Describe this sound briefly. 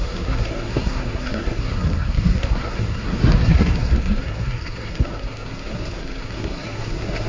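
Focus SAM2 enduro mountain bike being ridden over a dirt trail: tyres rolling over gravel and rocks, the bike clattering with sharp knocks, and a low rumble of wind on the microphone.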